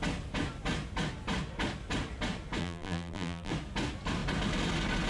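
McLaren steam road locomotive working hard under load on a belt-driven dynamometer, its exhaust beating sharply up the chimney at about three beats a second. About four seconds in, the beats run together into a continuous loud rush of steam as the dyno belt slips off and the engine loses its load.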